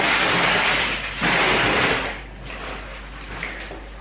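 Plastic packaging rustling and crinkling as groceries are handled, loud for about the first two seconds, then fainter handling noises.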